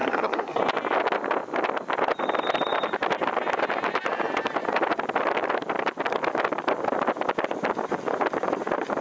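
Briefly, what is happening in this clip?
Wind buffeting the microphone of a camera carried at speed, with many small knocks and jolts from its handling.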